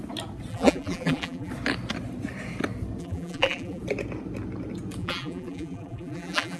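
A child drinking from a plastic bottle: irregular gulps and mouth sounds with clicks and knocks from the bottle, over a low steady hum.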